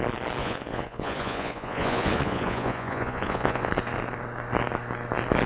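Small heated ultrasonic cleaner running, a steady hum under a dense crackling hiss from the water and dish detergent in its tank. The ultrasound is pulsing rapidly through the liquid to break the dirt out of a lawn mower carburetor.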